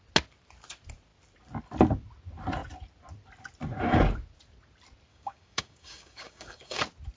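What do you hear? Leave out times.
A knife cutting and hacking into a tuna carcass on a boat deck: scattered sharp clicks and knocks.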